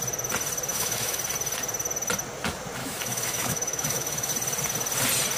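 Insect trilling in one high, finely pulsed, steady note that breaks off for under a second midway and then resumes, with a few soft knocks here and there.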